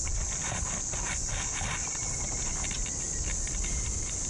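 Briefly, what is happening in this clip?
Steady high-pitched drone of insects in the riverside bush, with scattered light clicks and ticks over it.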